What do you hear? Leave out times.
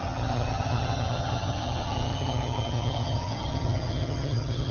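KiwiRail DFB class diesel-electric locomotive pulling away and accelerating past at close range, its engine throbbing heavily with a whine that climbs in pitch.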